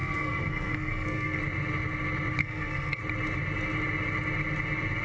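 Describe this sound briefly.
Farm tractor running at a steady pace through corn stubble: a constant low engine rumble with a steady high-pitched whine over it, unchanging throughout.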